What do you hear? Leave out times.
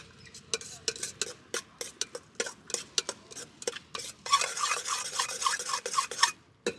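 Metal spoon stirring and scraping puffed rice with chutney in a stainless steel bowl, quick clinking strokes against the bowl.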